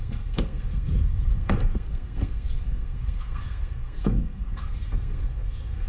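Plastic storage-hatch lid on a Barracuda EVO fishing kayak being swung open and shut by hand, giving several sharp clicks and knocks, over a steady low rumble.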